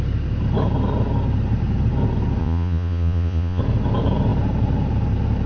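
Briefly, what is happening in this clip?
Blue Lacy dog whining in a series of high, drawn-out whines.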